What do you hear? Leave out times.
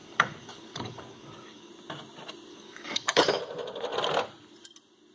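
Scattered metallic clinks and knocks from hand work on snowmobile rear-suspension parts: a coil-spring shock, bolts and washers being handled and fitted into the skid frame.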